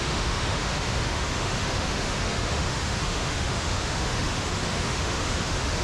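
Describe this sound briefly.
Steady, even rush of water from the Iguazu Falls cascades, a dense unbroken noise heavy in the lows.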